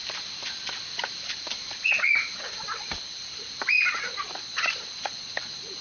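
Kitchen knife chopping leafy greens on a wooden butcher-block counter: a series of irregular knife taps. A steady drone of insects underneath, and two short, louder bird calls about one and a half and three and a half seconds in.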